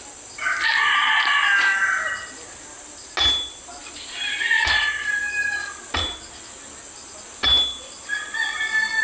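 A rooster crowing three times, each crow a long call of a second or two. Sharp clicks fall between the crows, the loudest about three seconds in.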